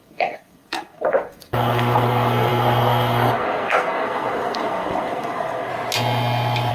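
A few light taps, then a kitchen appliance starts up about one and a half seconds in and runs with a steady electrical hum. Its low hum cuts out for a couple of seconds with a click and comes back with another click, as if the appliance is switching its power on and off.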